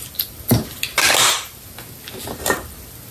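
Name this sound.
slime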